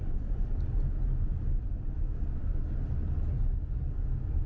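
Steady low road and drivetrain rumble inside the cabin of a moving Toyota RAV4 Hybrid.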